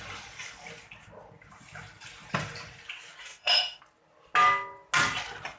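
Metal ladle dipping into soup in an aluminium wok and pouring it into a glass bowl: liquid splashing and pouring, broken by sharp ringing clinks of the ladle knocking against the wok and bowl, the loudest three in the second half.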